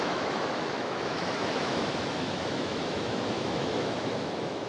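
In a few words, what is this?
ocean waves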